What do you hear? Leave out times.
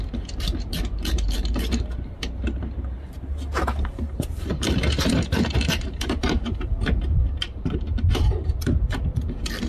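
Irregular plastic clicks, scrapes and rubbing as hands work at the lower grille trim of a VW Passat B6's front bumper.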